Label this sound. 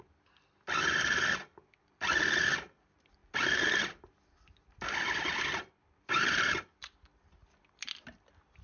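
blender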